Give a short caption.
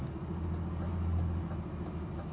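DAF XF 106 truck's PACCAR MX-13 diesel engine running on the road, with tyre and road noise.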